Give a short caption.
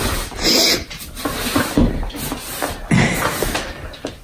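A dog breathing through its nose while chewing a plush toy.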